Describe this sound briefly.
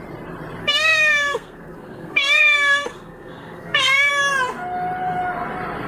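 Domestic cat meowing repeatedly.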